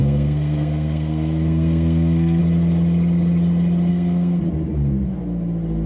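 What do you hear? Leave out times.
Datsun 521 pickup's larger swapped-in engine running for the first time.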